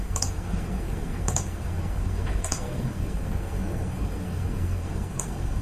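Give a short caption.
Computer mouse button clicking.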